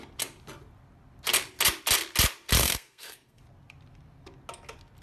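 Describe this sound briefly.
Snap-on cordless impact wrench hammering in short bursts, loosening the 1/2-inch bolts that hold a Harley-Davidson slip-on muffler to its mount.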